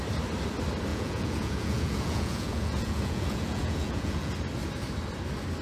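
Freight train's tank cars and hopper cars rolling past on the rails: a steady rumble with wheel clatter.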